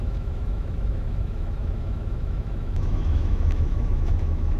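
Motorhome engine and road noise as it moves slowly, a steady low rumble that grows a little louder about three seconds in.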